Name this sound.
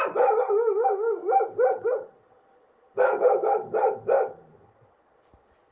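dog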